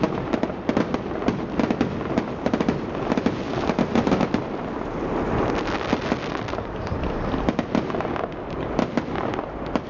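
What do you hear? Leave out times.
Fireworks display: a continuous rapid barrage of shell bursts and bangs.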